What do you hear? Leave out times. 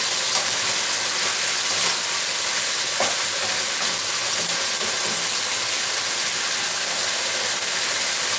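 Pork cubes sizzling in a wok, a steady frying hiss.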